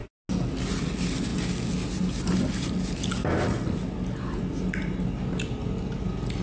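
A steady low hum of room noise, with one sharp knock about three seconds in and a few lighter clicks after it.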